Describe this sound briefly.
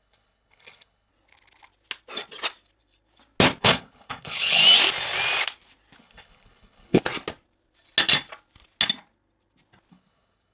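Scattered clicks, taps and short scrapes of a metal flat bar being handled and marked.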